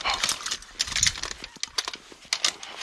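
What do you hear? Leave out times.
Steel trap-setter handles and the springs and chain of a 330 body-grip trap clinking and rattling in a steady scatter of short metallic clicks as the trap is compressed to free a beaver.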